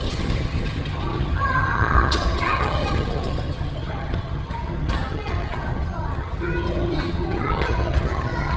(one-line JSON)
{"title": "New Taipei City Art Center, Banqiao Dist. - In the hall outside the library", "date": "2015-07-29 16:37:00", "description": "In the hall outside the library, Children were playing, Traffic Sound, birds sound", "latitude": "25.03", "longitude": "121.47", "altitude": "14", "timezone": "Asia/Taipei"}